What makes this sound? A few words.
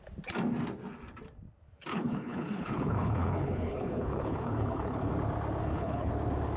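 diesel engine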